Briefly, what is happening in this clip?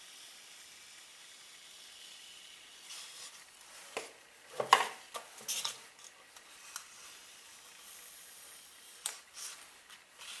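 Handling noise as a block of foamboard is slid and turned across a wooden worktable through a hot-wire foam cutter: rubbing and scraping with irregular knocks and clicks.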